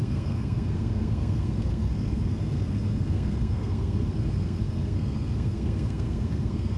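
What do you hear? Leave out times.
Steady cabin noise of a Boeing 777-300ER in flight: an even, low rumble from its GE90-115B engines and the air rushing past the fuselage, with a faint steady whine above it.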